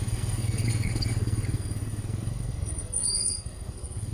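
Scooter running steadily with a low rumble along a rain-wet road, with a short high-pitched squeal about three seconds in.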